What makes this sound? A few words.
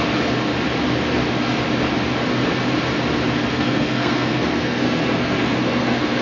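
fan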